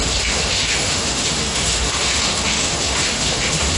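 Heavy rain falling, with water dripping and splashing off the edge of a clay-tile roof: many small drop splashes over a steady hiss, with a low rumble underneath.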